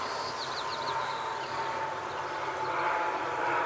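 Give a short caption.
Fireboat water cannons spraying, a steady rushing of water with a mechanical drone from the boat's engines and pumps underneath, the hum slowly dropping in pitch.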